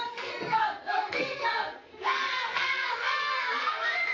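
A group of young children shouting and cheering excitedly, many high voices at once, with hand clapping, in celebration of winning first place. A man's voice briefly cuts in about a second in.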